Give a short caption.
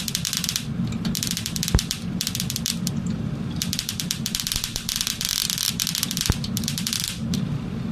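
Molten metal spattering and crackling as a wire-fed metal 3D printer melts its wire: scattered sharp clicks.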